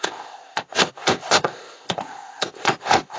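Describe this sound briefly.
Small magnetic balls snapping together with sharp clicks, in quick irregular clusters, with the balls rubbing and scraping against each other between clicks.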